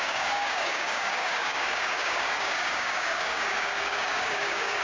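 Stadium crowd applauding a try, a steady, dense wash of clapping.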